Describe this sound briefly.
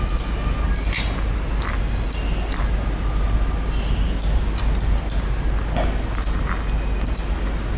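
Computer mouse clicking irregularly, often in quick pairs, as control points are selected and dragged. A faint steady low hum lies underneath.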